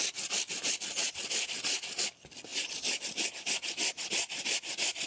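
A whole cucumber being grated by hand on a round stainless-steel grater: quick, even rasping strokes, about five a second, with a brief pause a little over two seconds in.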